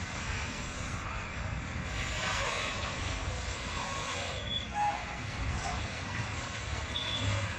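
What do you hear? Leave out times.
Container freight train wagons rolling past on the track, a steady rumble of wheels on rail with several short, high wheel squeals.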